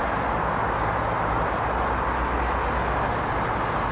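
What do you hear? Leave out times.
City street traffic.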